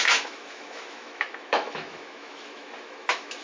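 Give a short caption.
Kitchen handling sounds.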